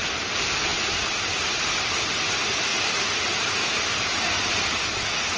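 Steady rush of a waterfall pouring down a rock face into a pool.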